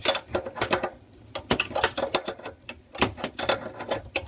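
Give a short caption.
Irregular metallic clicking and rattling in quick runs with short pauses, from tools and faucet fittings being worked loose under a kitchen sink.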